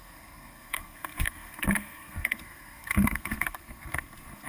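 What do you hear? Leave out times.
Irregular clicks and knocks from a camera mount and the harness straps and carabiners of a tandem paraglider rattling in flight.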